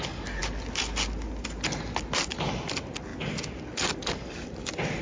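A calico cat and a black kitten eating chunks of wet cat food from clear plastic tubs: quick, irregular smacking and clicking chews, the loudest about half a second in and about three and a half seconds in.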